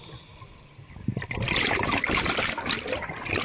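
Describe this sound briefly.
Scuba regulator exhalations.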